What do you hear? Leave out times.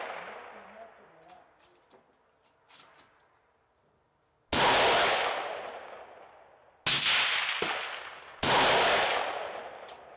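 Daniel Defense DDM4v11 AR-15 rifle with a 16-inch barrel firing .223 Remington rounds slowly, one at a time.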